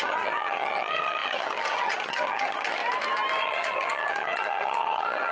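Players and spectators at a lacrosse game shouting over one another, with frequent sharp clacks of lacrosse sticks striking.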